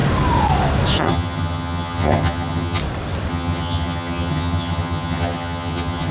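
Pliers gripping and twisting the metal terminal tip of a spark plug held in a vise: a short falling squeak, then one sharp metallic click about a second in, followed by a few faint ticks over a steady low hum.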